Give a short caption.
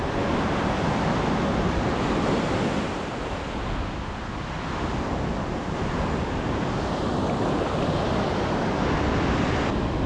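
Ocean surf breaking and foam washing up a sand beach.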